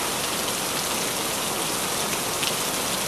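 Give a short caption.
A steady, even rain-like hiss with a few faint ticks.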